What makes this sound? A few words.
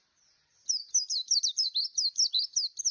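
white-eye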